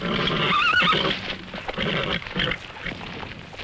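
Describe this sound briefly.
A Camargue horse, the white stallion, whinnying and neighing over and over in terror as fire closes in. The calls come in about eight shrill, wavering bursts over a steady hiss of burning.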